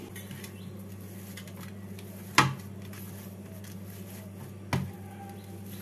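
Hands kneading a soft bread dough in a stainless steel bowl: faint rubbing and squishing with two sharp knocks against the bowl, about two and a half seconds in and again two seconds later, over a steady low hum.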